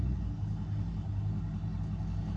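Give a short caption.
Ford 6.8L V10 engine of a motorhome running steadily as reverse is tried on its freshly rebuilt 4R100 automatic transmission.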